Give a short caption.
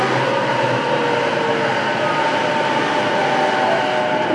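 An electric train slowing to a stop.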